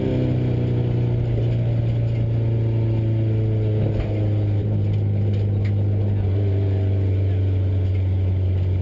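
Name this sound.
car engine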